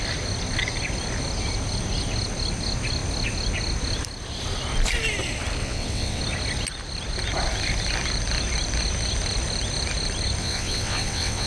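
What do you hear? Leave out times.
Chorus of calling insects and frogs: a steady, rapidly pulsing high trill with other steady high tones above it, over a low rumble.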